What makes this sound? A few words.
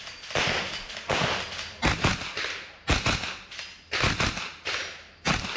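gunshot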